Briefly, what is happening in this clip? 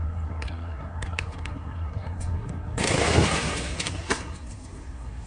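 Light clicks of handling against an aluminium foil pan.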